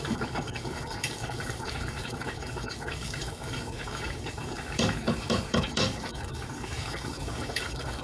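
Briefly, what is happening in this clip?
A few light knocks of a wooden spoon against the cooker's pot while stirring.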